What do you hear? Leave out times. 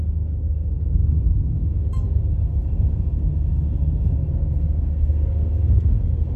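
Steady low rumble of a car driving along, engine and tyres on the asphalt, heard from inside the moving car.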